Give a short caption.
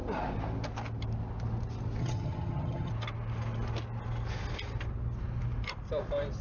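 Steel hydraulic floor jack being worked and moved on concrete under a lifted car.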